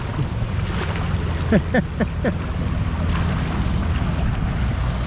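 Small outboard motor on an inflatable dinghy running steadily as it approaches across shallow water, with wind buffeting the microphone and small waves lapping. A few short high calls break in about one and a half seconds in.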